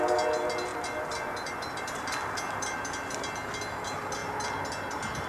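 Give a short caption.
Multi-note air horn of an approaching CSX freight train led by GE C40-8 locomotive 7593.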